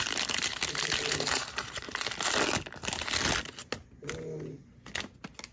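Foil trading-card pack being torn open and crinkled by hand, a dense crackling that lasts about three and a half seconds, then dies down to a few light handling clicks.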